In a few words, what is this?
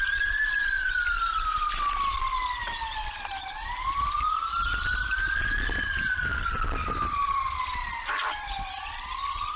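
siren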